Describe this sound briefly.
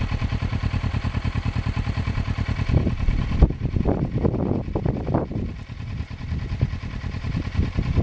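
Motorcycle engine idling with a steady, fast pulse.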